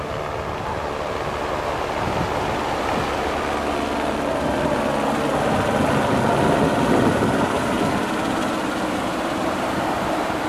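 Helibras AS350 Esquilo police helicopter flying past, with single-turbine whine and rotor noise. It grows louder to a peak about six and a half seconds in, then eases a little.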